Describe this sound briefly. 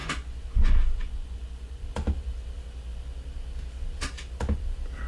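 Scattered clicks and keystrokes on a computer keyboard and mouse, over a steady low hum.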